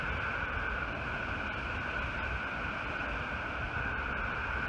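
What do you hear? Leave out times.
Reservoir outlet jet of the Button Rock Dam gushing water, a steady rush of spray and white water pouring into the river.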